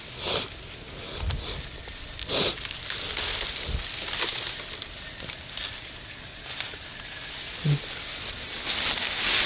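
Grass and leafy vegetation rustling and crackling as it is handled, with scattered sharp snaps and clicks and a couple of louder rustles about a second and two seconds in.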